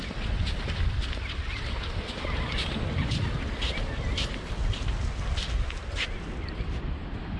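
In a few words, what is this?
wind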